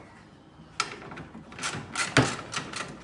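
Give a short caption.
Metal hand tools clinking and clattering: a string of sharp clinks at uneven intervals.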